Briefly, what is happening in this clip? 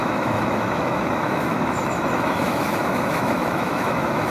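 Steady loud roar of a camping stove burner heating a pot of liquid.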